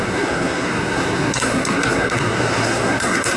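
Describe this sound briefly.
Light clicks and clatters of pencils and a compass being handled and put away in a metal geometry box.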